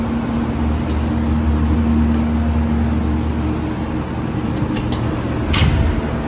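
Steady low mechanical hum of building ventilation, with a steady higher tone that stops about three and a half seconds in. A few light clicks, and a louder clack like a door about five and a half seconds in.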